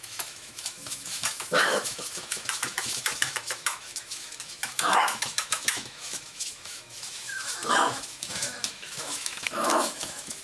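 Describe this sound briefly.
Presa Canario puppies growling and yapping in play.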